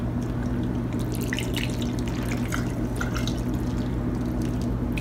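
Turkey brine poured from a saucepan onto a raw turkey in a plastic bag: faint, irregular splashing and dripping that begins about a second in, over a steady low hum.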